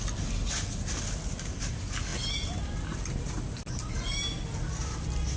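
Mouth sounds of people eating with their hands: chewing and wet lip smacks, with fingers mixing rice on steel plates. A few short high chirps come in around the middle and later.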